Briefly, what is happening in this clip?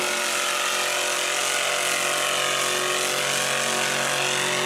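Mud truck's engine running wide open at high revs.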